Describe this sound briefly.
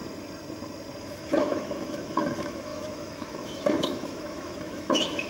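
A tennis serve and rally. The ball gives a few faint bounces before the serve.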